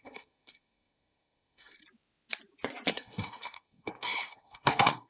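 Hands handling cut paper and cardstock pieces on a cutting mat: paper rustling and sliding, with light clicks and taps as small craft tools are moved on the table. It is sparse at first and busier from about two and a half seconds in until shortly before the end.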